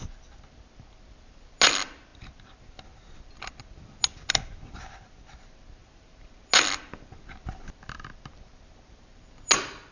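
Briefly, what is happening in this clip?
Smena 8M's spring-operated leaf shutter firing several times, each a sharp metallic click with quieter handling clicks between.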